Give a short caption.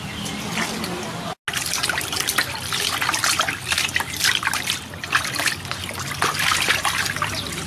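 Water sloshing and splashing in a large aluminium basin as cow legs are washed by hand.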